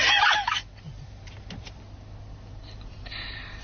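Steady low hum inside a car cabin. A short loud vocal burst comes at the start, and a brief rustling noise follows about three seconds in.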